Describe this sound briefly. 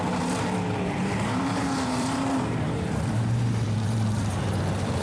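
Engines of lifted Chevy mega mud trucks revving hard, the pitch swinging up and down again and again, as their big tires churn through deep mud.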